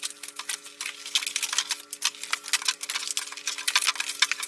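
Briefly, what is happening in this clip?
Toy packaging being opened by hand: cardboard, plastic and paper packing crinkling and rustling, with many sharp clicks throughout. A faint steady hum lies underneath.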